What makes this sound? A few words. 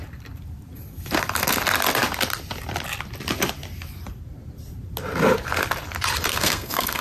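plastic wrapper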